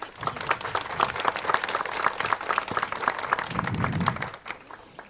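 Audience applauding, starting about half a second in and fading out near the end.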